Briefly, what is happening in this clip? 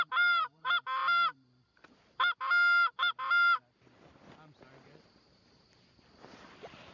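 Canada goose honks and clucks in quick runs of short notes.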